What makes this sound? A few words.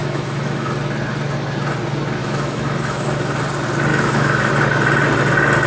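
background hum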